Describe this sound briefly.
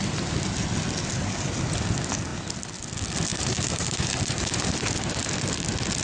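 Wood fire crackling under a grill, with a faint steady hiss.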